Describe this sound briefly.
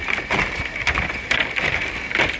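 Footsteps on the bamboo slats of a hanging footbridge.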